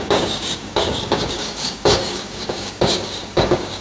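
Chalk writing on a blackboard: a string of short, uneven taps and scratches as the letters are stroked out, about eight in all.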